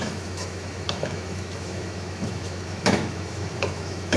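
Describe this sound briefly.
A wooden spoon stirring and scraping chopped chicken chunks and vegetables around a dark wok, with irregular clacks against the pan. The mixing works in a little cornflour to thicken the sauce. Under it runs a low steady hum.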